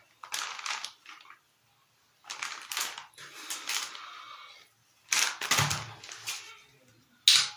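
Crinkling and rustling as a plastic bottle of micellar cleansing water and a pack of cotton pads are handled, in several short bursts, with a knock about five and a half seconds in and a sharp click near the end.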